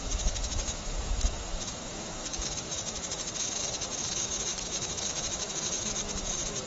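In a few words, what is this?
microphone noise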